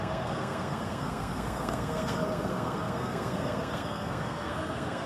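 Steady, even rumble of a large jet airliner flying overhead at altitude.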